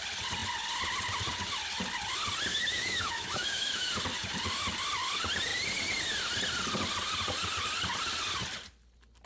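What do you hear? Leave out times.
Electric drill spinning a homemade welded-rod mixer through wet shredded-newspaper mulch in a plastic bucket. The motor whines loudly, its pitch rising and falling as the speed changes.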